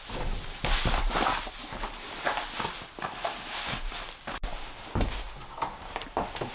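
Footsteps, knocks and clicks of someone moving about and handling things in a small wooden room, irregular throughout, with an abrupt break about halfway.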